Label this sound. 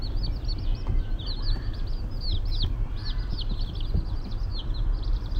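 chick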